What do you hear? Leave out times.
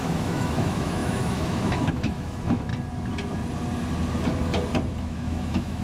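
Caterpillar 320D hydraulic excavator's diesel engine running under load as it digs and swings dirt, with scattered knocks and scrapes from the bucket and soil.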